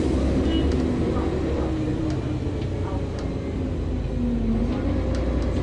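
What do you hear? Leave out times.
A bus engine running while the bus is under way, heard from inside the passenger saloon.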